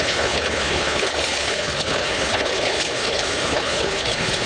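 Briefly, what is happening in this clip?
CAT 312C excavator's diesel engine running under load while its bucket tears into a wooden building, with continuous crackling and splintering of wood and debris.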